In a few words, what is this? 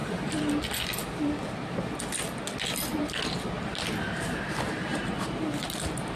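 paint tubes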